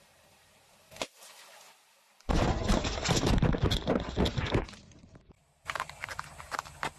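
Car tyre rolling over aluminium soda cans: a dense run of loud cracking, crunching and spraying as the cans burst, lasting about two seconds. A single sharp snap comes about half a second in. Near the end there is a run of short cracks and crunches as the tyre crushes an eggplant.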